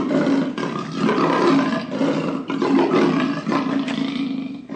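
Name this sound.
big cat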